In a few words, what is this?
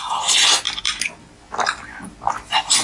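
ice chewing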